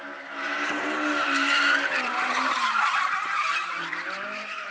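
A car engine held high in the revs while the tyres squeal as the car slides through a corner; the engine note dips about three seconds in and then climbs again.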